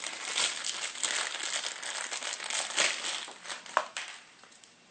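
Plastic packaging bag crinkling and rustling as a wiring harness is handled and taken out of it, for about four seconds, with one sharp click near the end before it goes quiet.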